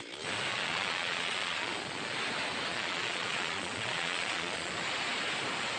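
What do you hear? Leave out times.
Stihl MS 382 two-stroke chainsaw at full throttle ripping a wooden plank lengthwise, a loud, steady, harsh cutting noise.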